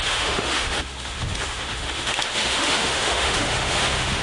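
Wind rumbling on the microphone over pool water splashing and sloshing as two people wade and jump through it.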